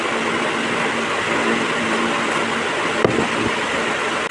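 Steady background hum and hiss, with one sharp knock about three seconds in as the plastic inline skate is handled.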